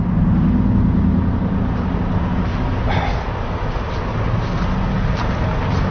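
Heavy truck's diesel engine running steadily at low revs, a deep even hum, with one short sharp noise about two and a half seconds in.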